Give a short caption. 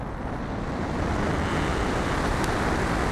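Wind rushing over a camera mounted on a radio-controlled model airplane in flight.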